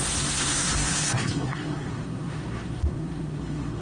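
Kitchen faucet running into a stainless steel sink while a mushroom is rinsed by hand under the stream. The water stops abruptly just over a second in, followed by a few faint knocks.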